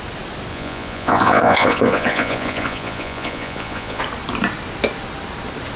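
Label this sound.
kettle pouring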